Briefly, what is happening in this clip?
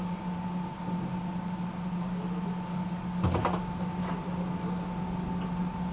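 Inside a tram: a steady low hum and a fainter high whine from the tram's running equipment, with two short knocks.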